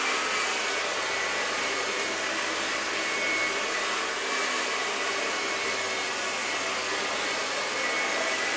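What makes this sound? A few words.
hair dryer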